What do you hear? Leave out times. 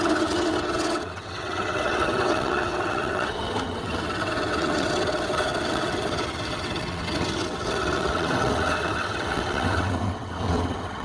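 A wood lathe spinning a reddish hardwood blank while a hand chisel cuts into it. The scraping hiss of the cut swells and eases as the tool bears on the wood, over the lathe's steady hum.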